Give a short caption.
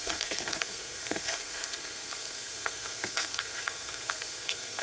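Irregular sharp plastic clicks and taps as the body shell of a toy RC car is unclipped and lifted off its plastic chassis and the parts are handled.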